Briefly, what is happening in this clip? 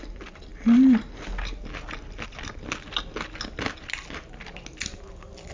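Close-miked eating: crunching bites into crispy fried chicken lollipops and chewing, a steady run of short crunches and clicks.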